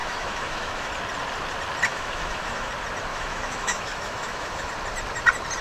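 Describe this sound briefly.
Great spotted woodpecker nestlings begging faintly from inside the tree-hole nest, a quick run of high chirps while the parent is at the hole.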